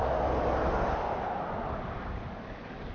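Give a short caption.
A road vehicle driving past.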